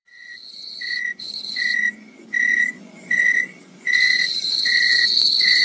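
Crickets chirping in a night-forest ambience: a short, clear chirp repeats about every three-quarters of a second under higher, buzzier trills that come and go and then run on steadily over the last two seconds. The sound is faint.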